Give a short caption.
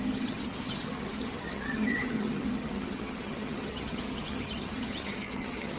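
Honeybees humming over an open hive full of frames, a steady drone, with birds chirping now and then in the background.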